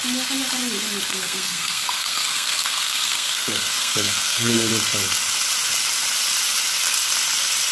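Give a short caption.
Slices of meat sizzling steadily in oil on a round nonstick grill pan.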